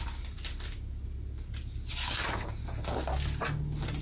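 Paper rustling and crinkling as the page of a large picture book is turned, a few short rustles over a low, steady hum.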